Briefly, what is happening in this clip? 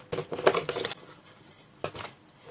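Hard plastic toy jeep parts handled on a tabletop: irregular clicks, knocks and scraping in a few bursts, with quieter stretches between.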